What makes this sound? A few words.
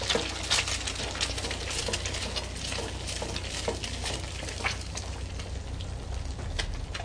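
frying eggs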